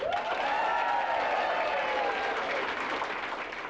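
Audience applauding as a line-dance routine ends, fading away toward the end. One long held tone rises over the clapping at the start and slowly sinks.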